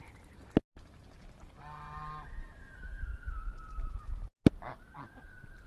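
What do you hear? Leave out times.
Domestic geese honking and mallard ducks calling, some calls drawn out and falling in pitch.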